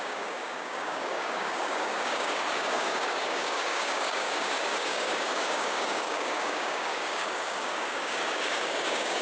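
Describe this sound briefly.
Ocean surf breaking on the beach.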